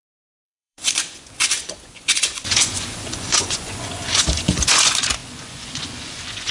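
Food-prep handling sounds: a spoon and knife clink and scrape against a glass bowl while a banana is sliced over strawberries and seeds are spooned on top. The sound comes as a series of short clicks and knocks, after a second of dead silence near the start.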